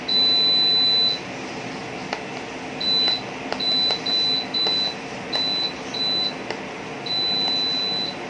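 Midea wall-mounted split air conditioner's indoor unit beeping in reply to remote-control button presses. One high beep of about a second, then six short beeps, then another long beep near the end. Underneath are the steady hum of the unit running and a few faint button clicks.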